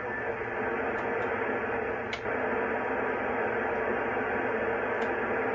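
Steady hiss of radio static from an amateur radio transceiver's speaker. The squelch is open on the ISS repeater frequency and no station is coming through. A few faint clicks sound about one, two and five seconds in.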